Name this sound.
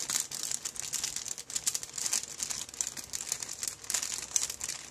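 paper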